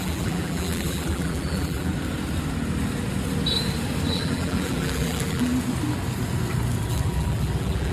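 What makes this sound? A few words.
road traffic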